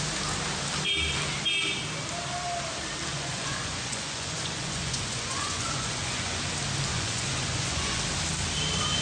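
Steady hiss of rain falling, with two short high-pitched chirps a little after a second in.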